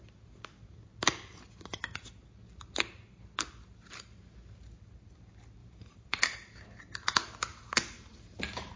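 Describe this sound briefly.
Plastic slime containers handled and opened by hand: a string of sharp clicks, snaps and crackles from the plastic lids and tubs.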